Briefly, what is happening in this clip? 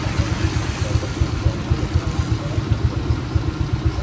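An engine running with a low, fast-pulsing rumble.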